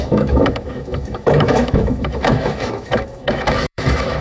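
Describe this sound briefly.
Sewer inspection camera being pulled back up the line, its push cable and camera head knocking and scraping against the pipe in irregular clicks and rattles.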